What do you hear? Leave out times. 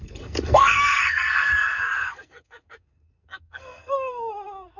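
Women screaming in fright at a scare prank: a short beep and a loud thump.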